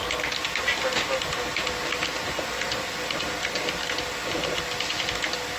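Typing on a computer keyboard: irregular runs of quick key clicks, a few a second, over a faint steady hum.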